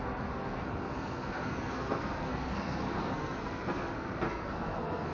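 A double-decker coach driving slowly past close by, its diesel engine running steadily over continuous street traffic noise.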